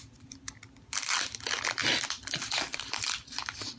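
Foil wrapper of a Pokémon TCG booster pack crinkling and being torn open by hand. There are a few faint clicks at first, then loud, dense crackling from about a second in.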